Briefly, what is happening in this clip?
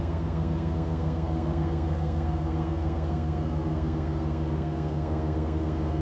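Airboat's engine and air propeller running at a steady cruising speed, loud and even with a constant pitch.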